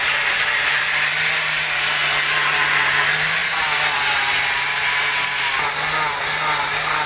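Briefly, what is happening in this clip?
Electric angle grinder with an abrasive disc grinding into a teak stump. It runs without a break, and its high motor whine dips and recovers in pitch several times as the disc is pressed into the wood.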